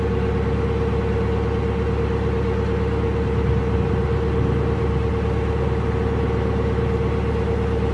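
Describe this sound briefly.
Narrowboat's engine running steadily as the boat moves along under way: a constant low drone with a steady mid-pitched hum over it, unchanging throughout.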